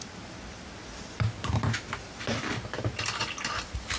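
Hard plastic clicks and knocks of Citadel paint pots and a mounted miniature being handled and set down on a cutting mat: three sharp clicks about one and a half seconds in, then a run of smaller, quicker clicks.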